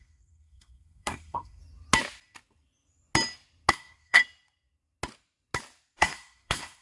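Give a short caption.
Cleaver chopping a snake into pieces on a wooden log chopping block.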